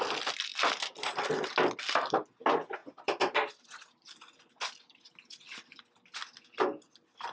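Crinkling and rustling of a disposable infant blood pressure cuff and its plastic packaging being handled and opened, dense for about four seconds, then scattered lighter clicks and rustles as the cuff is handled.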